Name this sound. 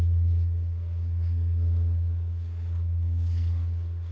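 drone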